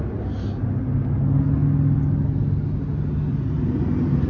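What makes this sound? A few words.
vehicle engine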